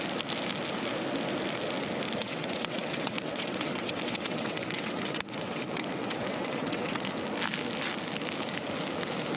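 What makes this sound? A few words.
rain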